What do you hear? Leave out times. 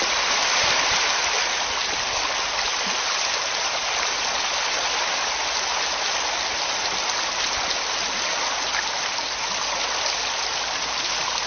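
Small waves lapping steadily at the loch shore, a continuous rush of water.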